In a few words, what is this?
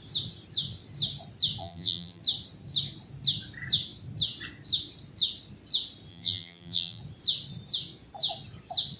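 bird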